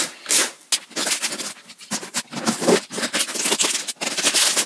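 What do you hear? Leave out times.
Utility knife scraping and slicing through packing tape along the seam of a cardboard shipping box, with hands rubbing over the cardboard: a quick, uneven run of short scratching strokes.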